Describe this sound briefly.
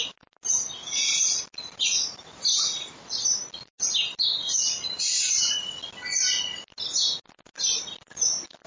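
Small birds chirping, short quick notes repeated many times, over a steady faint high hiss.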